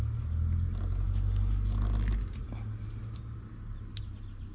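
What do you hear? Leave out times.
Hand cutters being forced through a thick motor battery cable, with sharp snaps as the copper strands give way.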